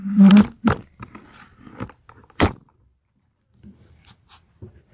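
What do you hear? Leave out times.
Handling noise from an air rifle and its scope camera: a few sharp knocks and clicks.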